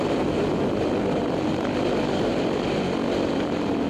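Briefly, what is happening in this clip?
2006 Yamaha YZ450F's single-cylinder four-stroke engine running under load as the dirt bike is ridden along a sandy trail.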